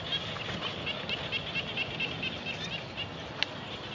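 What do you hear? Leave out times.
Outdoor field ambience of birds chirping, with many quick, repeated high chirps.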